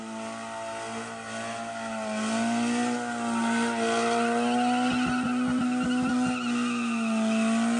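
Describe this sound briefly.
Mazda Miata's engine held high in the revs, the pitch wavering up and down, as the car spins donuts with its tyres spinning on wet pavement.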